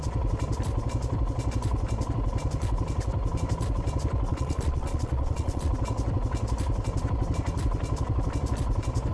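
Royal Enfield Himalayan's 411 cc single-cylinder engine idling while the bike stands still, with a steady, even beat of about ten pulses a second.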